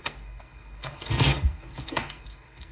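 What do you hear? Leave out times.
Handling noise from cardstock and a plastic paper trimmer being lifted off the cutting mat: light ticks and rustles.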